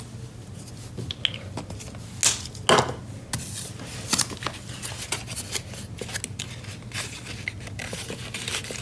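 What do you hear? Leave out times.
Paper crafting at a table: scattered snips of scissors cutting paper and paper being folded and handled.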